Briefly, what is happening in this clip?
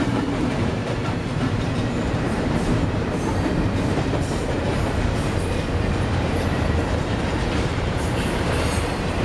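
Intermodal freight train's cars, double-stack container well cars and trailers on flatcars, rolling steadily past close by: a loud, steady rumble of steel wheels on rail with repeated clicks and clatter as the wheels cross rail joints.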